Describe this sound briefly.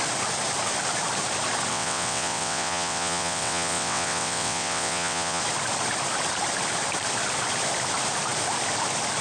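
Waterfall and the water running over the rocks below it, a steady, unbroken rush.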